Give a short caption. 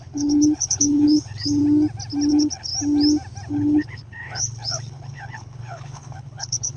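Quail calling.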